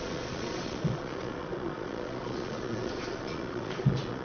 Rodelbergweg, Baumschulenweg, Berlin, Deutschland - Küche